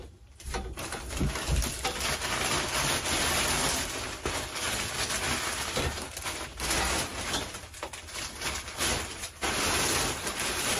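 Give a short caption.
Thin plastic wrap crinkling and rustling as it is pulled off a folded metal canopy frame, irregular crackles with a few short pauses.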